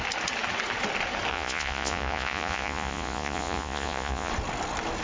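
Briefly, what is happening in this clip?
Mountain bike being ridden over a gravel trail: steady wind rumble on the bike camera's microphone, with the crunch and rattle of tyres and bike, and scattered sharp ticks.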